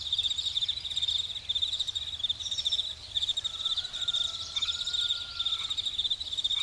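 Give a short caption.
Steady, high chirring trill of insects running without a break.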